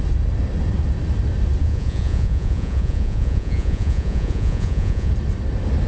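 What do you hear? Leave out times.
Freight cars of a Norfolk Southern train (covered hoppers, boxcars and open hoppers) rolling past close by: a steady low rumble of steel wheels on rail.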